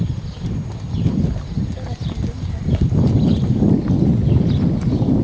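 Hoofbeats of a ridden horse on a sand arena, muffled footfalls that grow louder in the second half as the horse comes closer.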